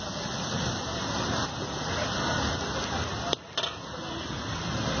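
Rice sizzling as it is stir-fried in a large iron wok over a gas burner, a steady frying hiss. About three seconds in there is a sharp click and the sound briefly drops away before the hiss resumes.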